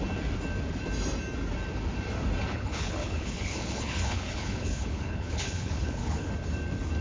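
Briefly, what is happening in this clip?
Union Pacific freight train cars rolling past at a grade crossing: a steady low rumble of wheels on rail, broken by irregular sharp clanks.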